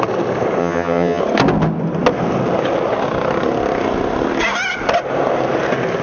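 Skateboard wheels rolling on smooth concrete with a steady rumble, broken several times by sharp clacks of the board.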